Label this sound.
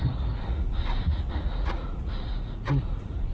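clock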